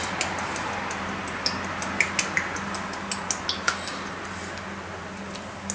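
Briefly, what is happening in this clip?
Rice wine poured from a spouted bottle onto sliced pork in a stainless-steel bowl, with scattered faint ticks and clicks over a steady low hum.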